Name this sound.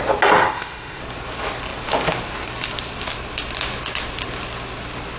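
scissors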